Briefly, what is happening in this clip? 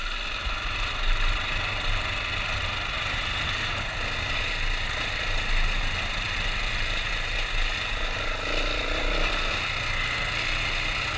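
2015 KTM 690 Enduro R's single-cylinder engine pulling the bike along a dirt trail.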